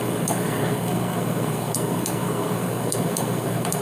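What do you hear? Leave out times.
Computer mouse clicking at irregular intervals, about fifteen short, quiet clicks, as a brush mask is painted on screen.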